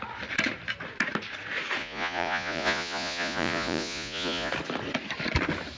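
A cardboard box with a clear plastic window being handled and opened close up: continuous crackling, rustling and many small clicks, with a low thump near the end.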